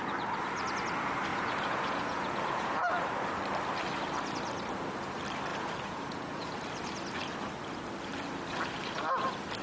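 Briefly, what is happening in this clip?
Canada geese honking now and then: about six short single honks at irregular intervals.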